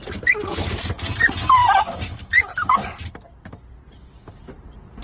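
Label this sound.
dog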